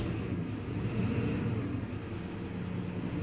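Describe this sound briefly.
MAN NL283 city bus pulling away, heard from inside, its ZF automatic gearbox whining over the engine drone.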